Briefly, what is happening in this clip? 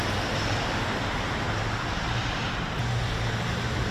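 Street traffic noise.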